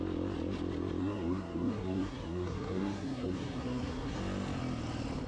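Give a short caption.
2018 Beta 500RR single-cylinder four-stroke dirt bike engine running under constantly changing throttle, its pitch rising and falling as it is ridden.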